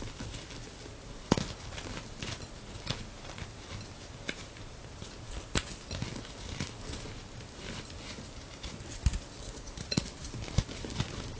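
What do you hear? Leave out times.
Reformed gym chalk crushed and crumbled between bare hands over a bowl of chalk powder: dry, crunchy crackling and crumbling throughout.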